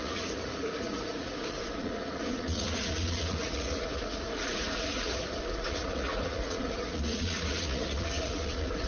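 Water running and splashing in a stainless steel kitchen sink as a stainless steel pot is rinsed under it, swelling louder about three seconds in and again about seven seconds in.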